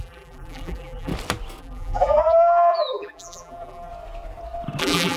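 A man's loud yell about two seconds in, rising and then falling in pitch, as he makes a backflipping cliff jump; a few faint bird chirps, and about five seconds in a sudden loud rushing noise.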